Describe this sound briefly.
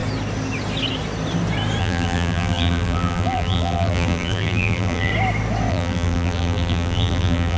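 Background birdsong: several small birds giving short chirps and quick sweeping calls throughout, over a steady low hum.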